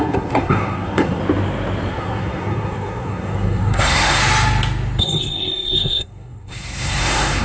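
A plastic part clicking and knocking as it is seated in an aluminium fixture, then a hiss of air as the ultrasonic welding machine's horn presses down. A loud, high-pitched screech for about a second as the ultrasonic weld runs, cutting off suddenly, then another air hiss as the horn lifts.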